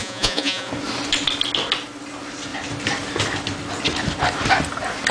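Six-week-old Bernese mountain dog puppies playing on a wooden floor: claws clicking and pattering, and bodies scuffling. A few short high squeaks come about one and a half seconds in.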